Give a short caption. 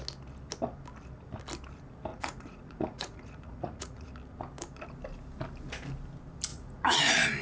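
A person drinking cold spicy noodle broth straight from the bowl: a string of small wet sips and gulping clicks.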